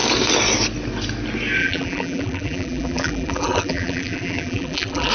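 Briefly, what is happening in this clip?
A person slurping soupy hand-pulled noodle pieces from a bowl, with chewing between. Three loud slurps.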